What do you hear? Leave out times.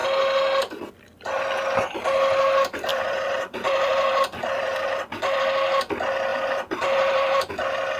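HP ThinkJet thermal inkjet printer printing its self-test page: the print-head carriage sweeps across line after line with a steady whine, in short even passes with a brief break between each.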